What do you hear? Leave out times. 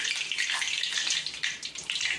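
Fresh curry leaves deep-frying in hot oil in a wire-mesh strainer.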